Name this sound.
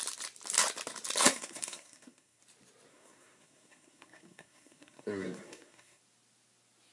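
card pack wrapper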